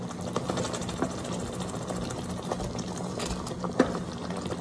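Wooden spatula working under seared ground-beef patties in mushroom gravy in a slow cooker's pot, with a few soft, scattered taps over a steady low hum.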